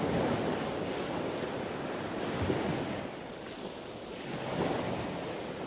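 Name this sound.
ocean waves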